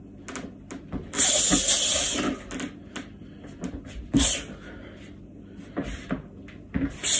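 Several sharp hissing breaths forced out through the teeth in time with kung fu strikes, the longest lasting about a second, with boots scuffing and stamping on the floor between them.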